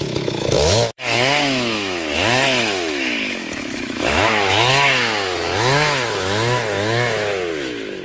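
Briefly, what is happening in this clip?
Two-stroke chainsaw cutting wood, its engine pitch rising and falling again and again as it revs and is pulled down under load.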